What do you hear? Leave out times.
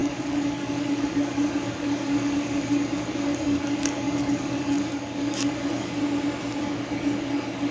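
TIG welding on a cast iron vise jaw: a steady electrical hum from the welding setup.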